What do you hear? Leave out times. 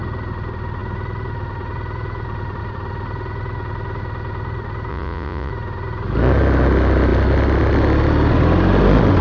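2010 Triumph Bonneville T100's air-cooled parallel-twin engine with heavy wind noise on the bike-mounted microphone.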